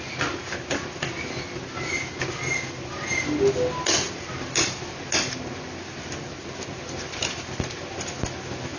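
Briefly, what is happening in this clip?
Eggs being cracked on a bowl and their shells handled: a series of sharp taps and clicks.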